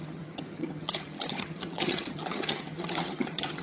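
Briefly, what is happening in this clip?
Crinkly wrapper of a small dark chocolate being unwrapped by hand: an irregular run of sharp crackles.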